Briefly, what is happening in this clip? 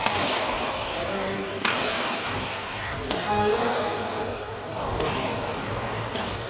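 Badminton rackets striking a shuttlecock during a rally.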